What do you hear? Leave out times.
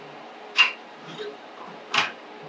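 Sharp metal clicks of a blue-handled wrench being reset on a threaded pipe fitting, taking small bites to tighten it, about nine clicks at uneven spacing. Beneath them runs a faint steady hum.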